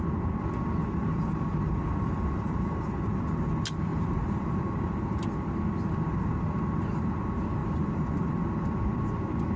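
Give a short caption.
Cabin noise of a Boeing 737-800 taxiing, its CFM56-7B engines at idle thrust: a steady rumble with a constant thin tone running through it. A few sharp clicks sound inside the cabin.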